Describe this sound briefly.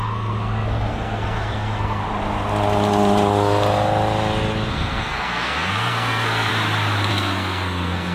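Subaru WRX rally car's turbocharged flat-four engine accelerating hard through the gears at several passes. The revs climb and fall back repeatedly at each gear change, with a rushing hiss as the car goes by.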